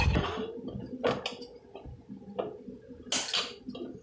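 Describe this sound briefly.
Scattered clicks and knocks as the parts of a chakli press are handled against a steel plate and dough is broken off.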